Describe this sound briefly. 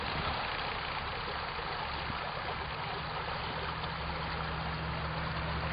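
Steady rush of flowing stream water.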